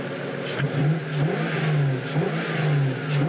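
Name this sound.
car engine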